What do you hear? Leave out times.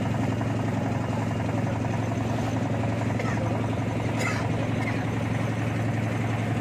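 A boat's engine running steadily, an even low drone, as the boat moves across the river.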